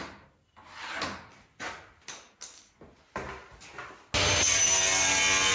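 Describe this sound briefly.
A power saw cutting a plywood sheet.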